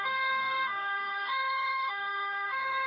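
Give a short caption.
Dutch police vehicles' two-tone sirens sounding on an urgent run, alternating steadily between a high and a low note. Two sirens are heard at once for part of the time, out of step with each other.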